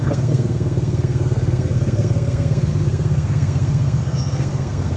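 Steady low drone of an idling engine, even in level throughout, with a few brief faint high chirps over it.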